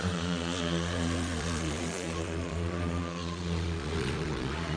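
A pack of speedway bikes' 500cc single-cylinder methanol engines at full throttle, pulling away from the start. The pitch drops over the first second as the bikes sweep past, then holds steady as they run on down the straight.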